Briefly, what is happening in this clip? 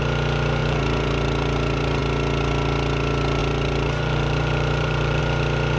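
Champion 27-ton hydraulic log splitter's gas engine running steadily, its note shifting a few times as the ram is cycled.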